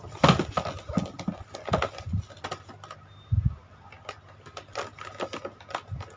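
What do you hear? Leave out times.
Boxed action figures being handled: irregular taps, knocks and clicks of their cardboard-and-plastic window packaging, over a faint steady hum.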